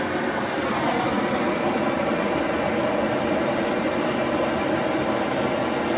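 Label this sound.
Stirling engine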